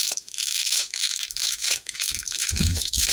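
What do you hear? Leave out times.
Plastic lollipop wrapper crinkling and crackling in the fingers as it is twisted and peeled off the candy, in irregular spells.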